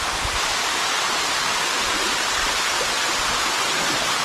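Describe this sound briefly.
Thin waterfall splashing down a rock face into a pool.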